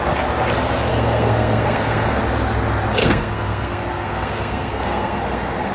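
A jacked-up trailer wheel spinning freely on its hub gives a steady low rumble. A sharp click comes a little over three seconds in, and the rumble dies away soon after as the electric brakes, energised by the pulled breakaway pin, stop the wheel.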